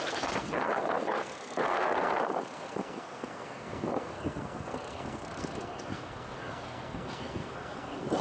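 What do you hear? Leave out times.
City street traffic heard from a moving bicycle. Vehicles pass close by in several loud surges between lower stretches of steady road noise.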